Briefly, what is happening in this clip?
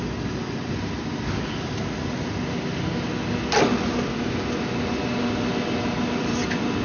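Steady hum of a powered-up Daewoo Mynx 500 vertical machining center and its electrics, with several steady tones.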